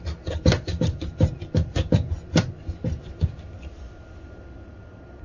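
Kitchen knife cutting lengthwise through a raw spaghetti squash on a wooden cutting board: a run of sharp, irregular cracking clicks as the blade works through the hard rind. It stops about three and a half seconds in.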